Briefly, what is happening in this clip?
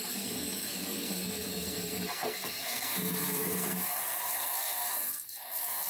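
Hot water running from a handheld shower head as a steady hiss of spray.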